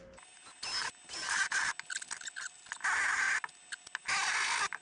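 Drill boring holes through the plastic of a dashboard cubby. It runs in four short bursts of about half a second each, with pauses between them.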